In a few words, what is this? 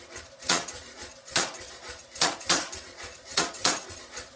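power hammer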